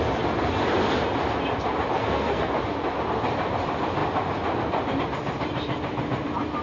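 Running noise inside a chopper-controlled Toei 10-000 series subway car: steady wheel-on-rail rumble with clickety-clack over rail joints, easing a little as the train slows into the station. A faint steady hum joins about five and a half seconds in.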